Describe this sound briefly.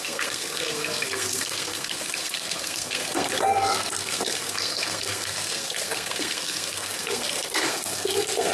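Spiced chicken stock boiling hard in an open aluminium pressure cooker, a steady bubbling, as rice is poured in and sinks into it. Scattered clinks of metal on metal.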